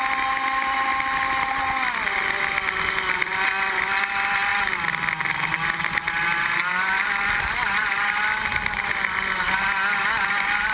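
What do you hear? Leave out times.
Iame X30 125 cc two-stroke kart engine heard onboard at racing speed, its revs climbing along the straights and dropping sharply under braking for the corners several times.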